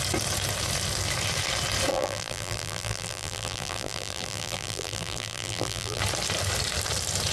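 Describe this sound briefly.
Food sizzling as it fries in a pan.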